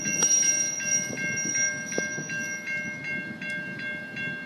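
Level crossing warning bells ringing in an even rhythm of about three strokes a second, warning road traffic that a train is coming, while a diesel locomotive runs at low speed underneath. A thin high whine sounds for about the first three seconds.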